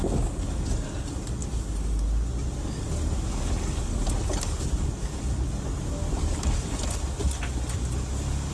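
Land Rover LR4 crawling slowly along a rocky dirt trail: a steady low engine and drivetrain rumble, with a few faint clicks and knocks scattered through it.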